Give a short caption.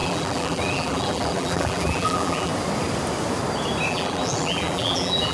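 Eurasian wryneck singing.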